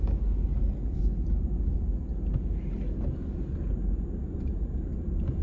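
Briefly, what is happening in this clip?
Steady low rumble of road and engine noise heard inside a moving car's cabin, with a few faint ticks now and then.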